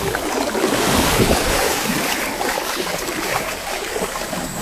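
Nile crocodiles lunging and thrashing in shallow river water: a sharp splash right at the start, then steady churning and sloshing of disturbed water.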